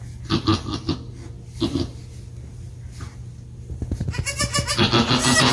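Doe goat in labour bleating: a few short calls in the first two seconds, then a long, loud, wavering cry from about four seconds in as she pushes out her second kid.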